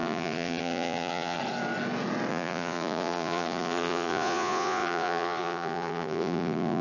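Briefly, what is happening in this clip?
Loud engines of several Grand-Am sports racing cars overlapping, their notes falling and rising again and again as the cars slow for the corners and accelerate away.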